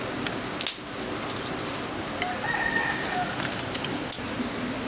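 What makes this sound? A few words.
rooster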